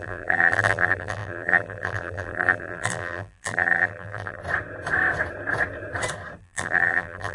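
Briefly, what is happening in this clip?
Cricut cutting machine drawing lettering with a pen: its carriage and roller motors whine in short runs that change pitch from stroke to stroke.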